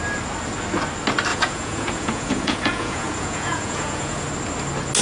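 Small clicks and soft rustles of a power cable being handled and moved on a wooden table, then one sharp, loud click about five seconds in. A faint steady high tone runs underneath.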